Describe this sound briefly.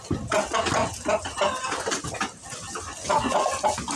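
A flock of improved Kienyeji hens clucking with many short calls while feeding, with scattered short taps in between.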